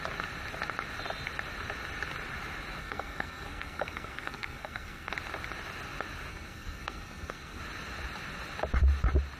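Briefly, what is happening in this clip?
Heavy rain and traffic on a wet multi-lane road make a steady hiss, with frequent sharp clicks.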